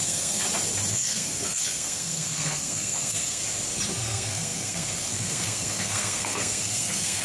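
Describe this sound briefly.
Injection moulding machine with its in-mould-labelling robot running: a steady machine hiss and hum with a thin high tone over it, and scattered short clicks as the robot works.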